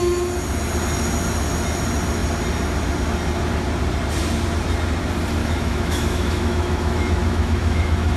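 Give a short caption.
Amtrak Northeast Regional passenger train passing.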